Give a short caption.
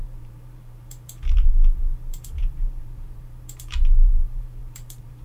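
Scattered clicks of a computer mouse and keyboard during 3D modelling work, over a steady low electrical hum from the recording setup.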